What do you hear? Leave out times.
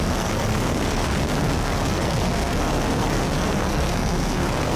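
Great Lakes biplane in flight: its engine and propeller run steadily under heavy wind noise on an exposed microphone. The sound is loud and unchanging throughout.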